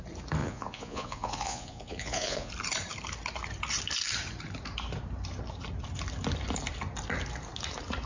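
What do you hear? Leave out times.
Welsh corgi chewing and crunching pieces of vegetables such as carrot and apple from a plastic slow-feeder bowl. Irregular bites and crunches.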